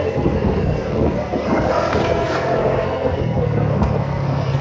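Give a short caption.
Motorcycle engine running steadily at road speed, its note shifting slightly as the throttle changes, with wind rushing over the microphone.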